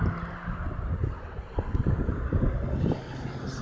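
Low, steady vehicle rumble with an engine hum that fades out under a second in, and a few light knocks.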